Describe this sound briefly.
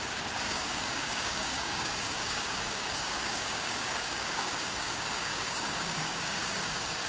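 Steady tropical rain falling on dense leaves, an even hiss, with a few sharp drip ticks now and then.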